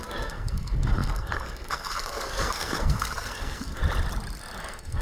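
Splashing and gurgling of shallow lake water as a hooked trout thrashes at the shoreline while it is being landed.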